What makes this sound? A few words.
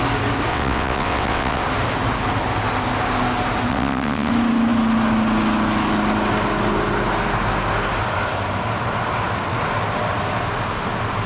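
car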